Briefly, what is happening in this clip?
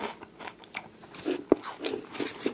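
Close-up chewing of a Pringles potato crisp: a run of irregular crisp crunches as it is bitten and chewed.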